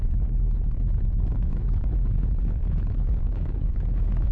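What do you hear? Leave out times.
Heavy wind buffeting the microphone at the open door of a flying helicopter, blended with the helicopter's rotor and engine noise.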